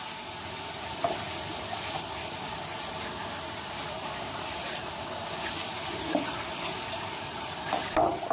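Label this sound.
running water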